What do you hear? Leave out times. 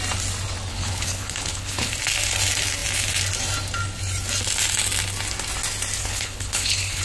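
An egg frying in a little oil on a black iron tawa.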